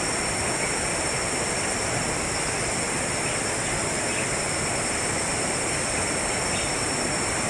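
Steady high-pitched drone of an insect chorus, unchanging throughout, over a faint even hiss.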